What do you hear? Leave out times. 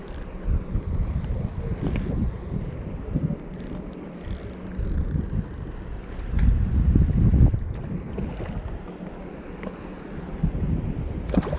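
Wind rumbling on a body-worn camera's microphone, heaviest in a few surges, with scattered handling knocks and clicks as a fish is played on a float rod and spinning reel and lifted in a landing net.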